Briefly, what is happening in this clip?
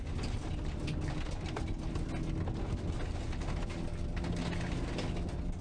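Rally car engine heard from inside the cabin on a gravel stage, revving up and dropping back over and over as the driver accelerates, shifts and brakes, with gravel rattling against the car's underside.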